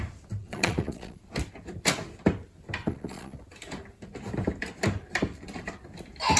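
Plush stuffed toys being handled and pushed against each other close to the microphone: irregular soft rustles, brushes and light knocks, several in a second.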